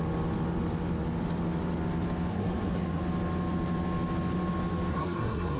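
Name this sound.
outboard motor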